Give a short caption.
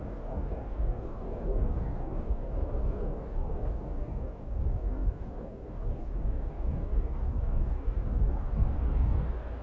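Heavy rain pouring down steadily, with a deep, gusting rumble underneath.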